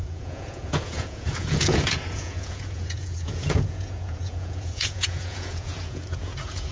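Kindling fire of split wood crackling in a metal stove firebox, with scattered sharp pops, the strongest about three and a half and four and a half seconds in, over a low steady rumble.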